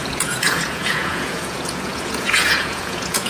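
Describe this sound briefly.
Metal spatula stirring chunks of pork and taro in gravy in a wok: irregular scrapes and clicks of metal against the pan, with wet sloshing of the thick gravy.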